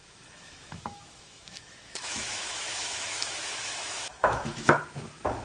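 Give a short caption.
Cleaver chopping onions on a wooden cutting board.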